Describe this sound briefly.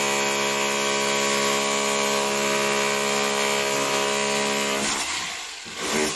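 Corded SDS rotary hammer chiselling brick masonry.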